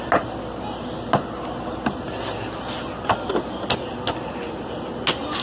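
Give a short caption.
A wooden spoon spreading pasta sauce in a disposable aluminum foil pan.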